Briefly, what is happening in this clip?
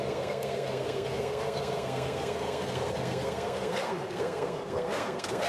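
Renault V10 engine of a Williams FW16 Formula One car running steadily at low revs.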